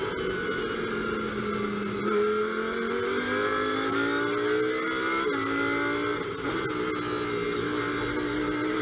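Lamborghini Huracán GT3's V10 engine heard from inside the cockpit: its note falls for about two seconds, then rises as the car accelerates, with quick upshifts about five and a half and six and a half seconds in, after which it climbs only slowly.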